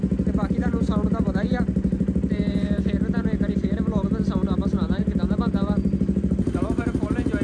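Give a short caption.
KTM RC motorcycle engine running: first a steady idle.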